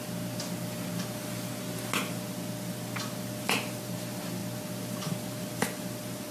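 Three sharp finger snaps, each a second and a half to two seconds apart, the middle one the loudest, over a faint steady hum.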